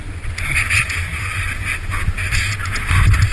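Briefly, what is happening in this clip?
Snow hissing in swells under a rider turning downhill through deep snow.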